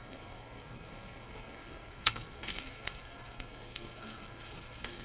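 Light scratching and clicking of fine ballast grit being worked on a small model base over paper, in quick irregular clusters from about one and a half seconds in, over a steady background hiss.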